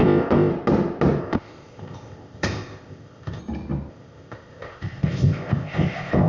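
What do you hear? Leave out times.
A series of sharp wooden knocks and clatter as the plywood box is fitted together and clamped.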